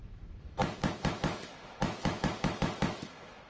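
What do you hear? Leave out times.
AR-15-style rifle fired rapidly, ten shots in two quick strings of four and six.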